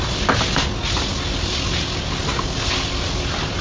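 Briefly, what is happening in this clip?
Plastic wheel-arch moulding being pried off a car body with a hand tool: about six short, sharp clicks and snaps at uneven intervals, over a steady low rumble.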